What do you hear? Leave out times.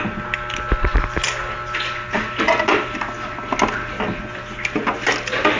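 Scattered clicks, taps and light plastic rustling as packing plastic is pulled off the shelves inside a new small refrigerator.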